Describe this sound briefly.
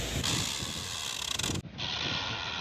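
Compressed air hissing from an air-powered crawler rock drill rig as its control levers are worked.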